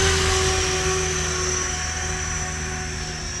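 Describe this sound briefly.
KDS Innova 550 electric RC helicopter spooling up on short 520 mm main blades.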